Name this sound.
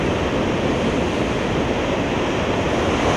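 ocean surf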